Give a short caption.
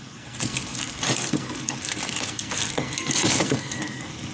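A whole fish deep-frying in hot oil in a pan, the oil sizzling and crackling loudly as it is ladled over the fish.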